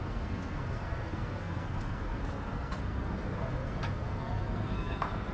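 City street traffic at an intersection: cars running past with a steady low rumble, and faint voices of passers-by.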